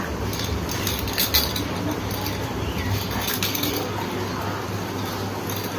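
Plastic baby rattle toy handled by a toddler, giving a few light clicks and rattles, over a steady low hum.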